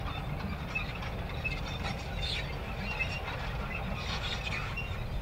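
Manure spreader running: a steady low rumble with irregular mechanical squeaks and clicks over it.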